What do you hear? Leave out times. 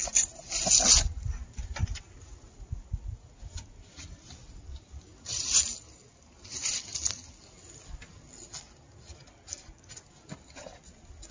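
A grapevine cane being bent down and wrapped along a trellis wire by gloved hands: bursts of rustling and scraping of wood on wire, with scattered sharp clicks between them.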